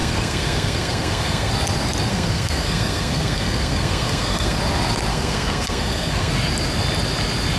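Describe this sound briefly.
Outdoor background with a faint steady high hum, broken by short animal calls.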